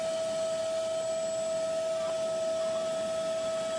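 Carpet shampooer's suction motor running steadily with a constant whine while its hose hand tool sucks water up out of the carpet.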